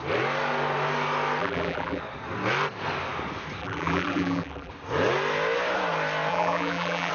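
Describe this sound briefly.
Off-road monster-truck racers' engines revving hard, the pitch climbing and dropping back again and again as they accelerate and come off the throttle.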